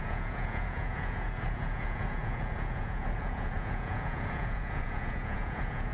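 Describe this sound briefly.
Loud, steady motor traffic noise, with vehicle engines running and no break.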